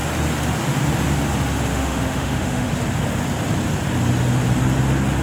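Steady wind blowing through palm trees, a rustling hiss over a low, wavering rumble of wind on the microphone.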